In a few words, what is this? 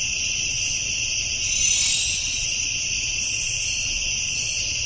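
insects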